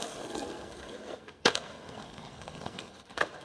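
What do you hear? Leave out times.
Skateboard wheels rolling over rough block paving in several runs, broken by sharp clacks of the board being popped and landing, with quieter gaps between runs.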